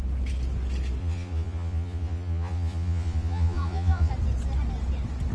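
Outdoor street ambience: a steady low rumble with faint voices in the middle and a few sharp clicks.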